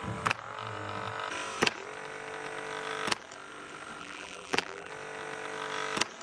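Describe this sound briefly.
G36 airsoft electric gearbox firing BBs on full auto.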